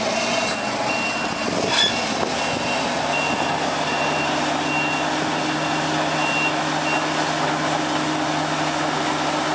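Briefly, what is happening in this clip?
Komatsu D61PX crawler dozer's diesel engine running steadily.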